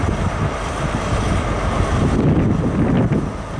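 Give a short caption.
Great Western Railway HST (InterCity 125) moving slowly past, the diesel engine of its Class 43 power car running steadily, with gusty wind rumble on the microphone.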